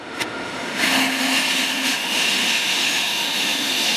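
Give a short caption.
A gouge cutting into a spinning segmented wood blank on a lathe: a rough scraping rush of wood being shaved away.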